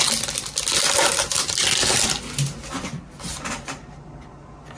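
Foil Pokémon trading card booster pack wrapper crinkling and being torn open, loud and crackly for about two seconds, then dying down to faint rustling.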